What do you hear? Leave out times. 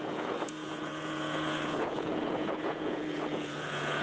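A 30 hp outboard motor drives a speedboat at speed, its engine note steady over rushing water.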